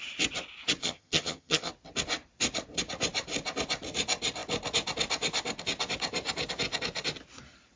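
A large metal coin scraping the coating off a paper lottery scratch-off ticket in quick, repeated strokes, starting about half a second in and stopping just before the end.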